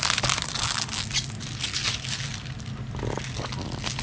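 Clear plastic protective film being peeled off a sheet of chrome vinyl wrap, crackling and crinkling irregularly as it pulls away and is handled. A steady low hum runs underneath.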